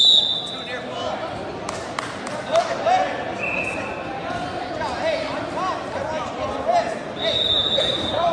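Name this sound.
whistle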